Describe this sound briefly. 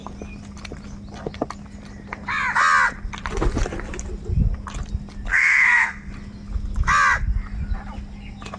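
A flock of house crows cawing: harsh, rasping calls in quick runs of two to four, several birds overlapping, with short gaps between runs.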